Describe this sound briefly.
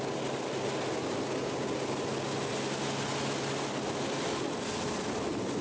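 Motorboat under way at speed: a steady loud rush of wind buffeting the microphone and water streaming off the hull.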